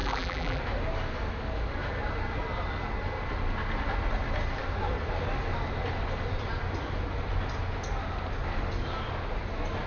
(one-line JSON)
{"title": "The Affiliated Senior High School of National Taiwan Normal University - Class time", "date": "2014-01-10 15:09:00", "description": "Class time, Binaural recordings, Zoom H4n+ Soundman OKM II", "latitude": "25.03", "longitude": "121.54", "altitude": "7", "timezone": "Asia/Taipei"}